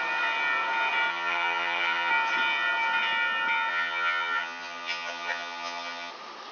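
Railroad grade-crossing warning bell ringing steadily, then cutting off suddenly partway through, followed by a few sharp clicks.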